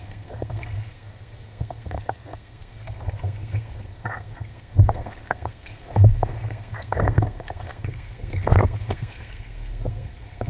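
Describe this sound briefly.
Sea kayak paddled through choppy water: irregular splashes and slaps of water against the hull, over a steady low rumble.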